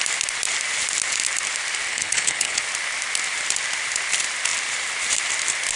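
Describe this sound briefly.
Lithium strip from a battery reacting with poured water under dry grass, crackling and popping in irregular sharp snaps as the grass catches fire.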